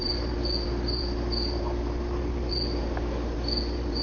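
A cricket chirping faintly: short high chirps a few times a second, with uneven pauses, over a low steady hum.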